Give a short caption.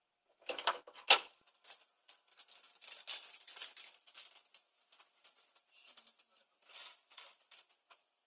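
Irregular rustling and light handling noises of someone rummaging among small parts for screws.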